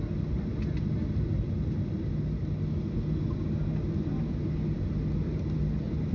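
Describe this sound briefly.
Steady low cabin rumble of a Boeing 737-800 rolling slowly on the ground after landing.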